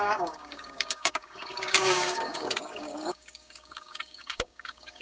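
Two drawn-out squeaks as a large bare LCD TV panel is handled and slid about, the first at the start and the second from about two seconds in, each wavering in pitch. Scattered light clicks and taps run through, with a single sharp tick near the end.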